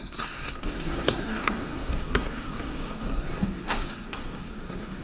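Slow, soft footsteps in dry leaf litter and twigs, with scattered sharp crackles and twig snaps at irregular moments.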